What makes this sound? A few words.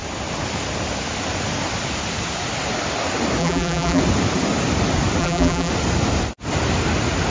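waterfall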